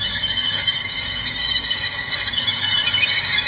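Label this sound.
child crying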